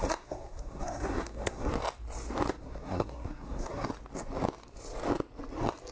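Close-miked crunching of freezer frost ice: a bite into a frosty chunk, then chewing with many quick, irregular crunches.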